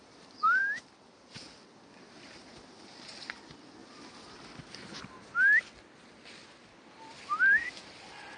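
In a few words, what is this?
whistle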